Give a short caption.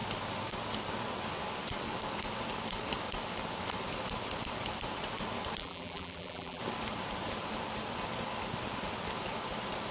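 Cherry MX Clear tactile key switch with a keycap, pressed and released again and again by a finger, giving sharp plastic clacks with no click mechanism. It is a quiet, non-clicking switch.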